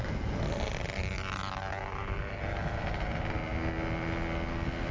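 Yamaha RX-King 135cc two-stroke single-cylinder motorcycle running at road speed, with heavy wind noise on the microphone. Its engine note shifts in pitch between about one and two and a half seconds in, then holds steady.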